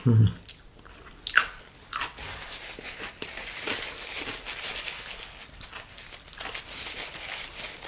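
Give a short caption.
A person chewing and crunching a crispy fried chicken sandwich close to the microphone, with wet mouth clicks.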